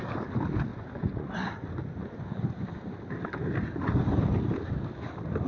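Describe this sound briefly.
Wind buffeting the microphone over the rush of water along a sailboat's hull as it runs through large waves. Loudness swells and drops with the waves, with a few brief hissing surges.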